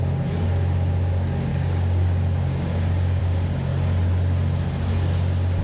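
Fishing boat's engine running under way at cruising speed, a steady low drone that swells slightly about once a second, over the rushing of the wake and wind.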